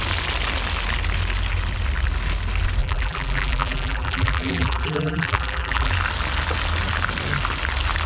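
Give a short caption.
Fish frying in hot oil in a pot: a steady, dense crackling sizzle.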